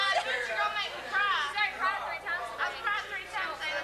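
Several teenage girls chattering, voices overlapping and too jumbled to make out words.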